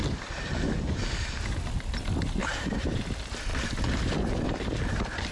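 Mountain bike riding over a rocky trail: a steady low rumble of tyres and bike, with scattered clicks and rattles.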